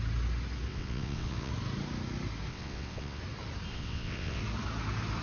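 Bus engine running steadily under a steady hiss of rain and wet road noise, with a brief faint high tone about three and a half seconds in.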